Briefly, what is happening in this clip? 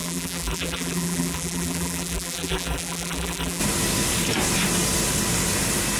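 Deba knife cutting raw chicken on a plastic cutting board: a few short knocks of the blade against the board.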